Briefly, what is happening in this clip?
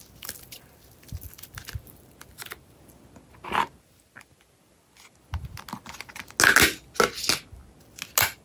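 Glossy slime handled by hand, peeled, stretched and squeezed, giving sticky crackles and small clicking pops.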